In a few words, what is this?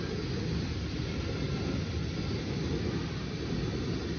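freight train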